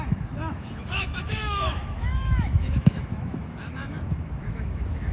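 Indistinct shouts and calls of soccer players on the pitch, short raised voices coming one after another over a steady low outdoor rumble. A single sharp knock sounds about three seconds in.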